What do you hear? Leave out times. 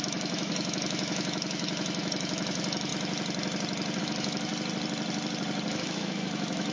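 Matchless G12 650 cc parallel-twin engine running at a steady fast idle just after a cold start, warming up on full choke; the engine has just been rebuilt with a new crankshaft, conrod, main bearing and rings. Its speed wavers slightly a couple of times as the rider keeps it going on the throttle.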